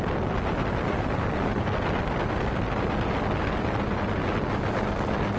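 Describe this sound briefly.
Quadcopter drone's motors and propellers heard from its own onboard camera while it hovers, a steady hum under heavy wind noise from the prop wash on the microphone.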